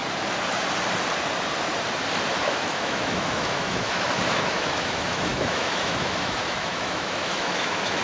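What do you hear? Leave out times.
Steady storm wind from Hurricane Michael rushing over the microphone, with choppy, wind-driven water splashing against a wooden dock.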